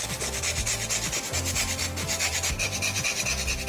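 Lime rind being grated on a fine rasp grater (Microplane-type zester): quick, even scraping strokes of the fruit against the blade, several a second.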